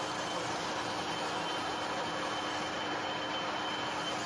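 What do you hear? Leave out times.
Small metal lathe running steadily while a cutting tool turns down the worn, weld-built-up end of a starter motor armature shaft.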